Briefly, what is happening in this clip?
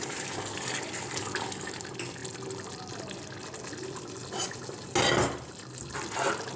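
Kitchen sounds.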